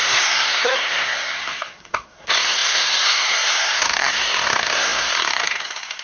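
Electric demolition hammer with a chisel bit chipping render off a stone wall, run in two bursts of about two and four seconds. Each burst opens with a high whine that climbs briefly and then falls, and the second burst trails off into rapid ticks.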